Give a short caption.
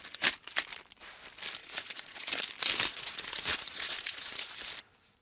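Sausage packaging crinkling and rustling as a falukorv is unwrapped by hand.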